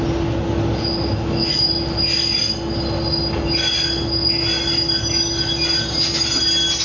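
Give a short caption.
Diesel railcar running and slowing into a station, heard from the cab.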